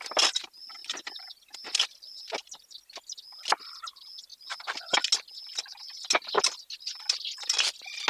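Irregular light taps and clicks of a steel square and pencil being handled and set down on a hardwood board and workbench while it is marked out, the sharpest knocks about two and six and a half seconds in. A faint high chirping repeats behind them.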